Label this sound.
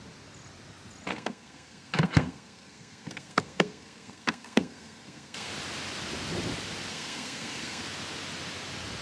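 cooler latch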